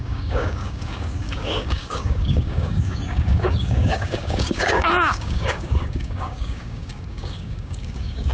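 A dog gives one short, loud whine with a wavering pitch about halfway through. Around it are small clicks and rustles from close handling.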